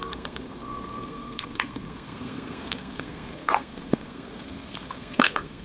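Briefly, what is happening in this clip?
Long fingernails tapping and clicking on a plastic makeup-primer bottle right at the microphone, ASMR-style.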